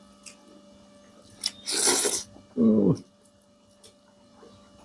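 A person's non-speech vocal sound: a loud breathy burst, then a short voiced sound dropping in pitch, over a low steady hum.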